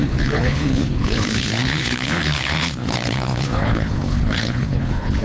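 A pack of off-road dirt-bike engines revving and accelerating hard together, their pitches rising and falling through throttle changes and gear shifts.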